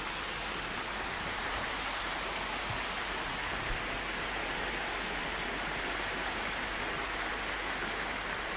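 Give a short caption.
Steady, even hiss with no speech.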